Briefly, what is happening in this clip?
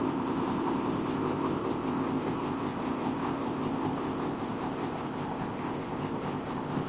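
Large Peter Brotherhood multi-cylinder diesel engine running steadily at a constant speed, with a fast, even clatter.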